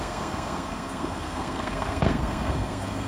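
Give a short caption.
Aerial fireworks bursting, a series of sharp reports.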